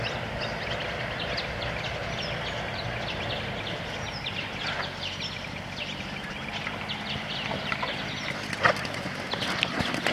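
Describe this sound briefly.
Horse's hooves striking a sand arena surface as it is ridden, a soft repeated thudding with scattered sharper ticks.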